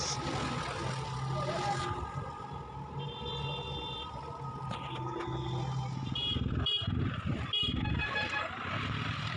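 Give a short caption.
Road traffic heard from a moving e-rickshaw: steady motor and road noise, with short horn toots from vehicles several times.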